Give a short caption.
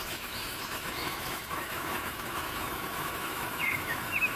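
Gas cutting torch flame hissing steadily as it heats a steel pipe for bending.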